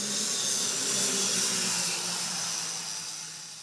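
Twin-engine turboprop airliner's engines and propellers running as it passes low over the runway: a steady rush over a low propeller drone. It swells slightly about a second in, then fades as the aircraft moves away.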